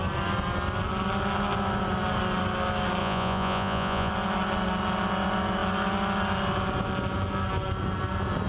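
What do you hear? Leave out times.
DJI Phantom quadcopter's motors and propellers running loudly, heard from the camera on the drone itself: a steady buzz with several whining tones that drift up and down in pitch as the motors change speed.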